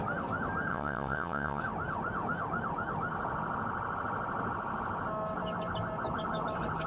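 Police patrol car siren heard from inside the cabin. It yelps with fast rising-and-falling sweeps, about four a second, changes to a steadier tone a little over three seconds in, and switches again around five seconds in to rapidly broken level tones. Engine and road noise rumble underneath.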